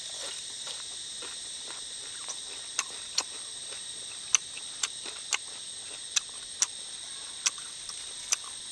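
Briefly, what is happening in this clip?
Fried crickets with chilli and green herbs being tossed in a woven bamboo basket.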